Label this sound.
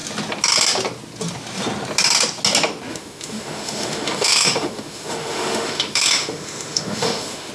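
handling noise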